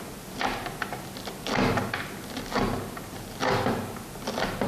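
Kitchen knife chopping a bunch of fresh fenugreek leaves on a plastic cutting board: about six separate strokes, roughly one a second.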